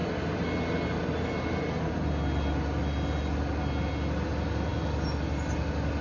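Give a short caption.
A bulldozer's diesel engine runs under load.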